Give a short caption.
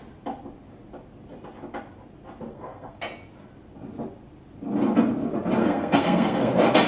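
Knocks and clicks of a wall-mounted TV and its power cable being handled as the cable is plugged into the back of the set.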